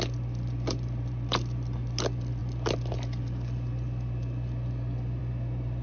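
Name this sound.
slime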